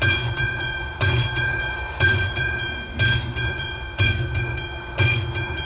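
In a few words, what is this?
crossing bell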